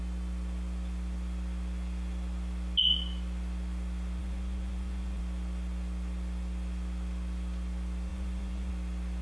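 Steady electrical mains hum made of several low pitched tones. About a third of the way in comes a single sharp click that rings briefly at a high pitch.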